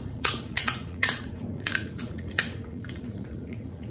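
Crisp fried panipuri shells (golgappa puris) cracking as a fingertip pokes holes in their tops. About half a dozen sharp, crunchy cracks come in the first two and a half seconds, then it goes quieter.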